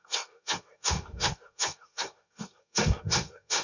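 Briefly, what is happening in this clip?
Chef's knife shredding white cabbage finely on a wooden cutting board.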